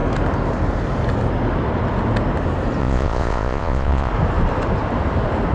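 Steady outdoor street ambience: an even, constant rush of background noise with a few faint short ticks.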